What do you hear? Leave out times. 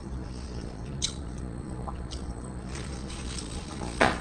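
Soft close-up chewing of a stuffed collard-green roll (kara lahana sarması), with a few short sharp clicks.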